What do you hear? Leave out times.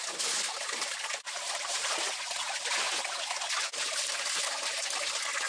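Liquid trickling and splashing into a plastic basin as coloured plant juice is wrung from a cloth bundle.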